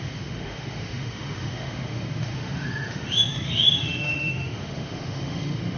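Steady low rumble of city traffic, with a few short high-pitched beeps about two and a half to three and a half seconds in, the middle two the loudest.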